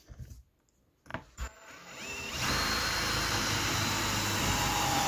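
Power drill with a twist bit drilling through a block of 2x6 wood. It is nearly quiet for about two seconds, then the motor spins up with a rising whine and runs steadily under load through the wood.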